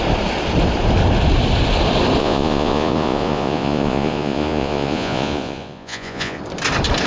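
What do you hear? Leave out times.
Surf washing up the beach with wind buffeting the microphone.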